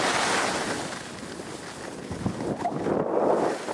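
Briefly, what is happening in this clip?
Wind rushing over the microphone and skis hissing and scraping over packed snow on a downhill run, swelling louder in several surges.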